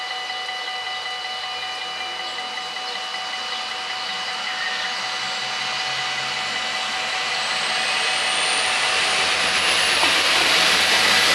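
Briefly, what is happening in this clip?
Dutch level-crossing bells ringing steadily while a LINT 41 diesel railcar approaches, passes and fades away.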